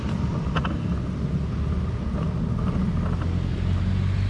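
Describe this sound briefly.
City street ambience: a steady low rumble of road traffic, with a few faint clicks scattered through it.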